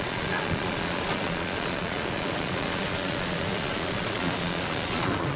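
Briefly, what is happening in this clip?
Ride-on floor sweeper running: a steady rushing noise from its motors and rotating brushes on a concrete floor, with scattered small clicks and knocks of swept debris.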